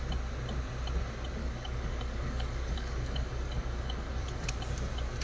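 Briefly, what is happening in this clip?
Inside a car's cabin: a steady hum of the engine and road.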